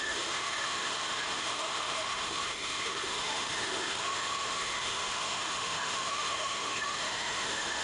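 Milwaukee M18 cordless metal-cutting circular saw ripping lengthwise through a steel truck frame rail, a steady whine over cutting noise.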